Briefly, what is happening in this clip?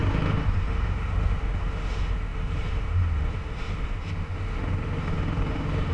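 Dirt bike engine running on a rough trail, its note coming through strongly in stretches as the throttle changes, under heavy wind rumble on the microphone.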